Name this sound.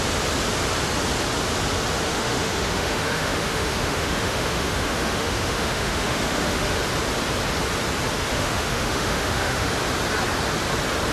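rushing water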